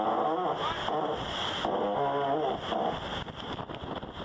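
A crew member's voice calls out twice over wind buffeting the microphone and rushing water on a racing yacht's deck in heavy seas; from about three seconds in only the rush of wind and water is left, with a scatter of sharp knocks.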